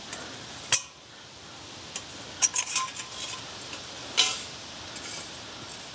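Small metal hobo stove parts clinking and knocking as they are handled and set down: a sharp knock about a second in, a quick cluster of clinks near the middle with a short metallic ring, and one more clink a little later. The stove has burned out and is cold.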